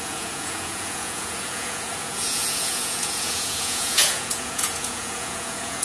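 Compressed air hissing for about two seconds as the pneumatic cylinder of a three-way tipper trailer model lets its steel bin down, followed by a sharp knock and a few smaller clicks, with one more click near the end.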